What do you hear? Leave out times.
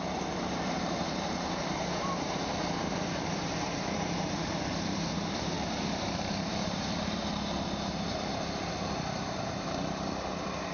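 Small engines of several go-karts running together as they circle a track, a steady drone.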